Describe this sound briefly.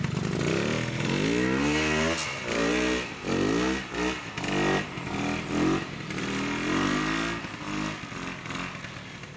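Vintage trials motorcycle engine running at low revs, with short throttle blips that rise and fall in pitch.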